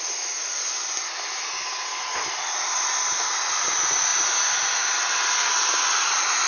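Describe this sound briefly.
A power tool running steadily with a continuous whir, growing slowly louder.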